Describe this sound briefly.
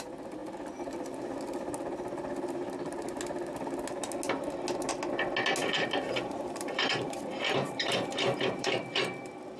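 Wood fire crackling and popping in an open wood stove.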